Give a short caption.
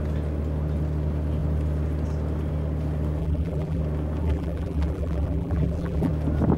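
A boat's engine drones steadily at one unchanging pitch.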